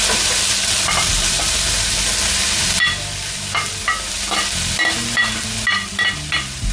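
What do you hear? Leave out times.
Vegetables sizzling in hot oil in a stainless steel pan while being stirred.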